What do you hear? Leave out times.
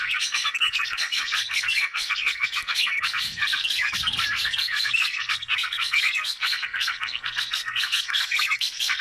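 Dense, unbroken chorus of bulbul chatter, yellow-vented bulbuls and sooty-headed bulbuls calling over one another in quick, overlapping chirps. It is a lure recording for trapping these birds.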